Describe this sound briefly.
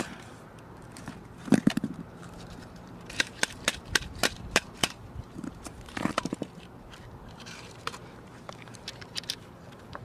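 Sharp cracks and crunches in scattered clusters as a Casio fx-7700GE graphing calculator's already shattered screen and plastic case are broken up further.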